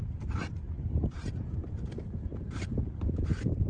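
Metal filister (rabbet) plane cutting shavings from a glued-in pine parting-bead patch on a wood window sash, blending it flush. About four short scraping strokes, roughly one a second, over a steady low rumble.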